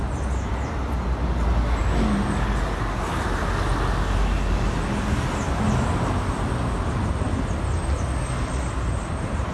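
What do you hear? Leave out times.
Street traffic noise.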